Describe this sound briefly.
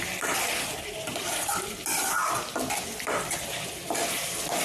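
Beef pieces in thick masala stirred and scraped around a metal kadai with a metal spoon, in irregular strokes over a steady sizzle from frying. The pressure-cooked beef is being dry-roasted to cook off the last of its liquid.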